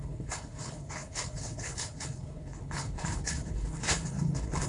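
3x3 puzzle cube being scrambled by hand: its plastic layers turning in faint, irregular clicks, several a second.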